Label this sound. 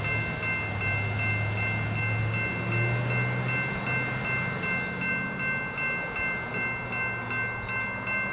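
crossing bell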